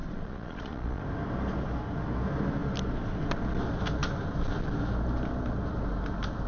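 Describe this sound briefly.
Diesel engine of a Mercedes-Benz Citaro city bus running at a standstill, heard from behind the bus as a steady hum.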